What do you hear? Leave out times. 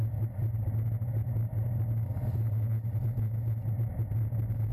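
Steady low rumble of a bicycle rolling over wet city pavement, picked up by a handlebar-mounted GoPro Hero 2 camera.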